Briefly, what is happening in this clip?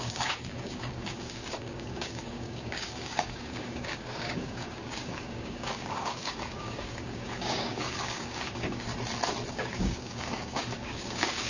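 Clear plastic stretch wrap crinkling and crackling as it is cut with scissors and pulled off a cardboard box, in irregular crackles throughout.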